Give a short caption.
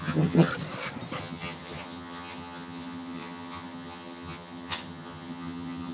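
Two young dogs play-fighting on grass.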